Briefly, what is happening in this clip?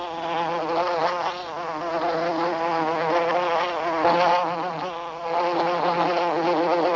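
Polistes paper wasps buzzing their wings on the nest comb.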